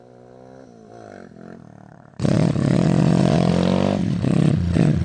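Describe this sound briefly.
Off-road motorcycle engines revving hard as riders ride through mud.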